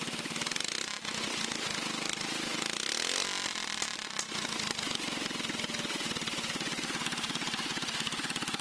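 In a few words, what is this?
go-kart engine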